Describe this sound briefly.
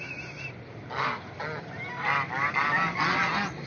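Domestic geese honking in clusters of loud calls and scattered single honks, with quieter stretches between.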